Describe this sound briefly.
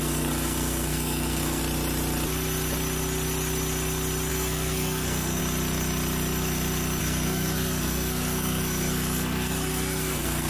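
Briggs & Stratton 6.5 HP petrol engine running steadily, driving the hydraulic pump of an 18-ton log splitter.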